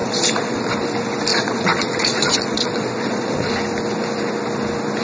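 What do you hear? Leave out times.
Shiba Inu puppy and another puppy play-wrestling: faint, brief, sharp dog sounds in small clusters.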